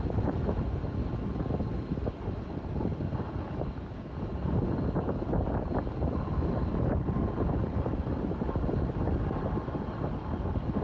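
Engine drone of a firefighting aircraft flying over, a steady rumble that flutters unevenly.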